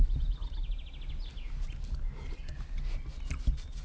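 A songbird sings a short phrase of quick high notes ending in a fast trill, about a second in, over a steady low rumble on the microphone. A sharp knock comes just after the start and another near the end.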